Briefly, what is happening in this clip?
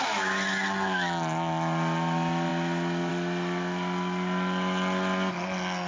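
Lada 2104's four-cylinder engine revved hard and lifted off over and over as the car is thrown through a cone slalom, the engine pitch rising and dipping with each turn.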